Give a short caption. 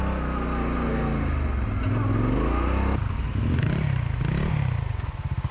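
Yamaha Ténéré 700's parallel-twin engine running while riding off-road, its revs rising and falling with the throttle.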